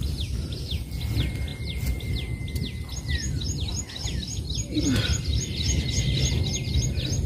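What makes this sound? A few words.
bird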